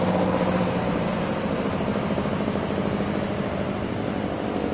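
Steady motor drone with a low hum; its pitched part fades about a second in, leaving an even rushing noise.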